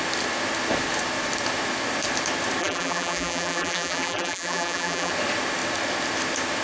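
Light, irregular metallic clicks and ticks of a lock pick and tension wrench working the pins of a five-pin Vachette Ajax 40 mm padlock with anti-pick pins, with one louder click about four seconds in, over a faint steady hum.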